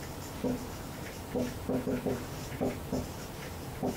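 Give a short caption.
Marker writing on a whiteboard.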